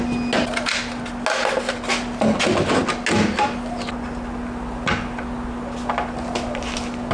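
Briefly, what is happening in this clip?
Irregular sharp clicks and knocks of hand work on a plastic vehicle snorkel as its air-ram head is fitted and tightened, over a steady low hum.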